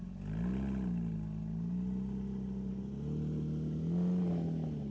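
2016 Porsche 911 GT3's flat-six engine idling with its side mufflers and centre muffler deleted, blipped lightly twice, about a second in and again about four seconds in.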